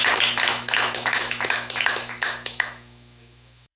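A small group clapping, the applause thinning and dying out about two and a half seconds in, leaving only a faint steady hum.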